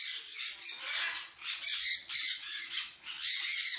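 A roomful of caged conures, mostly sun conures, screeching: harsh, high calls overlapping without a break.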